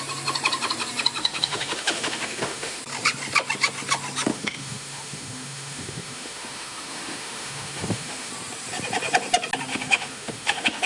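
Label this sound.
hand saw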